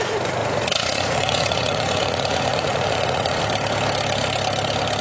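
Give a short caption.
Farmall farm tractor's engine running steadily under load as it tows a pickup truck out of the brush.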